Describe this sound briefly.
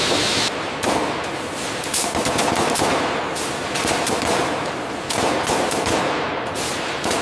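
Pneumatic rivet gun hammering rivets into aluminium aircraft skin.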